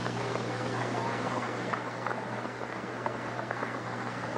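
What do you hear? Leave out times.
Crowd applauding: many hand claps over a murmur of voices, with a steady low hum underneath.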